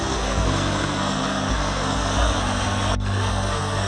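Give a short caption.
Rushing white water of a rocky river cascade, a steady dense rush, with low steady tones underneath that change pitch a few times.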